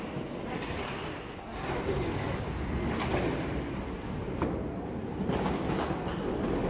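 Bowling alley rumble: bowling balls rolling down wooden lanes, a steady low rumble broken by a few sharp knocks and clatters.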